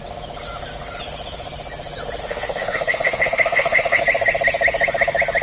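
Chorus of calling forest insects: a steady pulsing trill, joined by a second, louder trill about two seconds in. Over it runs a fast series of short, repeated chirps, about four a second.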